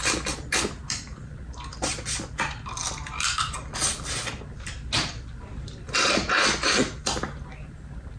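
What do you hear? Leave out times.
Dungeness crab legs being cracked and picked apart by hand, with chewing: runs of short shell crackles and clicks in clusters.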